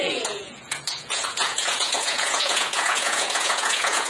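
A voice trails off, then a group of people applauds, the claps dense and irregular.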